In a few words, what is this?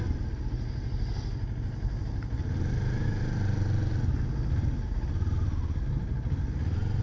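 motorcycle engine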